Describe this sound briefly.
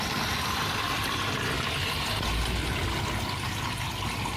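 Steady trickling water.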